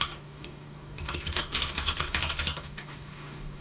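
Computer keyboard typing: one keystroke, then a quick run of keystrokes lasting about a second and a half, starting a little after a second in.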